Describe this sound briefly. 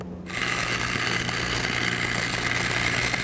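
Stick welding with a Lincoln 225 AC arc welder.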